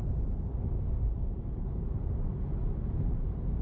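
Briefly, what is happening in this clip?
Steady low rumble of a car's tyres and engine at highway cruising speed, heard from inside the cabin.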